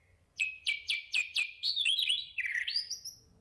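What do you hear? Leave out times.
Orange-headed thrush singing in four loud bursts, each a quick run of sharp repeated notes, some sliding down in pitch.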